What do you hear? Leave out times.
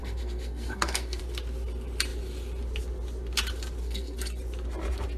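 Fingers pressing and rubbing vinyl transfer tape onto a clear plastic sheet: scattered scratchy rubs, crackles and small clicks of plastic film, over a steady low hum.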